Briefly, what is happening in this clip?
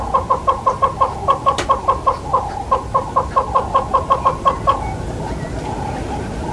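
Southern yellow-billed hornbill calling.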